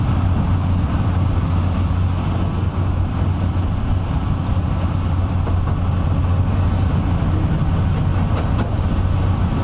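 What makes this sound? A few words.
heavy machinery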